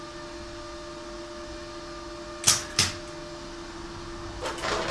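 Electric stick welder striking its arc: two short, sharp arc strikes about half a second apart just past halfway, then near the end a longer burst of about half a second, the first test welds with a new machine. Under them the welder's cooling fan hums steadily, quite loud.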